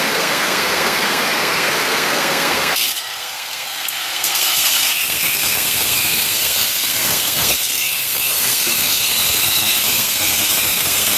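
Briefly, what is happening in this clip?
Angle grinder cutting a steel exhaust pipe, a steady grinding hiss in several stretches that start and stop abruptly.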